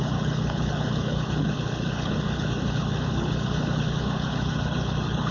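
Steady low mechanical hum with a faint hiss over it from the Tesla Model S, whose heating and thermal system is running while the car warms up and still charges.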